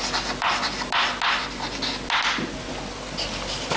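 Chalk scratching and tapping on a chalkboard as words are written by hand. There are several sharp taps in the first two and a half seconds, and it is quieter after that.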